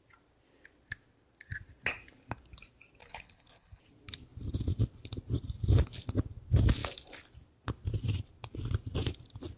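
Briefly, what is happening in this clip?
Clicks, taps and crackles of small plastic and glass containers being handled over a glass dish of slime.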